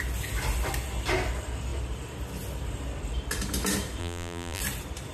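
Mustard seeds added to oil with dried red chillies in a kadai for tempering: a few scattered sharp ticks over a low steady hum.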